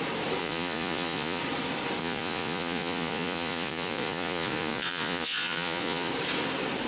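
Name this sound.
hammer on anvil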